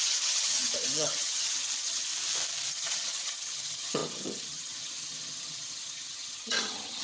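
Wet ground spice paste sizzling in hot oil in a wok, loudest at first and slowly dying down as the oil cools. A couple of short knocks break in, the louder one about six and a half seconds in.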